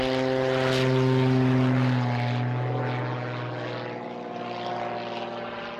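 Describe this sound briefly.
Extra 330 aerobatic plane's piston engine and propeller in flight overhead.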